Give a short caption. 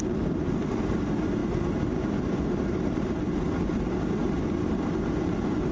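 Cabin noise of a Boeing 737-800 on the ground after landing: a steady, deep rumble from its CFM56-7B turbofan engines and the airframe.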